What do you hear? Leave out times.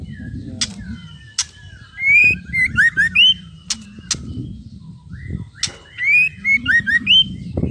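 White-rumped shama (murai batu) giving its 'ketrekan' call.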